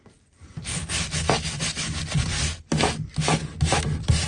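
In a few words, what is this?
wood rubbing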